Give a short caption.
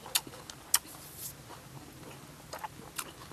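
A person chewing food close to a clip-on microphone, with irregular sharp crunches as he bites and chews.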